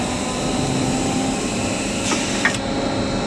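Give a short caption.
Blow molding machine making plastic sea balls (ball-pit balls), running with a steady mechanical hum.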